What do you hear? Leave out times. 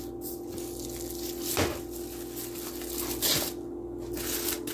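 Aluminium foil wrapper being pulled open and crinkled by hand.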